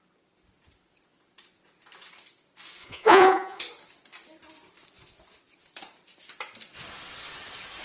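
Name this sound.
dog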